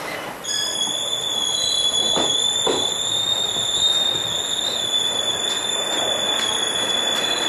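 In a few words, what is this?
train brakes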